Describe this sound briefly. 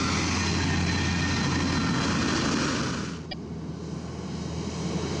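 Diesel engines of heavy self-loader trucks carrying excavators, running steadily as the trucks drive past one after another; the level dips briefly a few times between passes.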